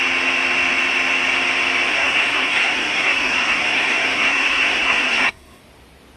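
Steady static-like hiss with a faint electrical hum of several steady tones, which cuts off suddenly near the end.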